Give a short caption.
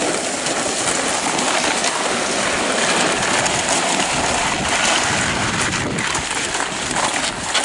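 Snow clearing: a small snowblower engine running steadily, with snow shovels scraping over the wet street.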